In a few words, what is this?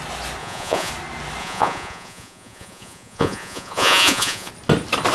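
drill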